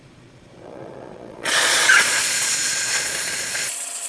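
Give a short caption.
Oxy-fuel cutting torch cutting steel pipe: a faint flame hiss builds.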